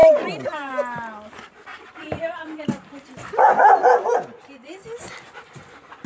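Dogs barking and whining: a loud burst of barking early on, followed by a falling whine, then another loud burst about three seconds in.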